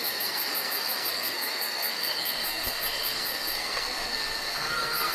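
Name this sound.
insects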